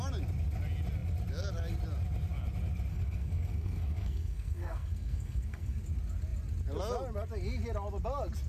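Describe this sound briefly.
Car engines idling close by: a steady, loud, low rumble with no revving, and faint voices in the background.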